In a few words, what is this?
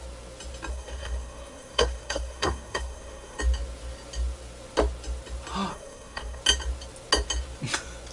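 rice cake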